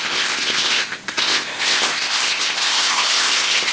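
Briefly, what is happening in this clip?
Foil-lined Flaming Hot Cheetos bag crinkling loudly as it is pulled open and torn down to lie flat.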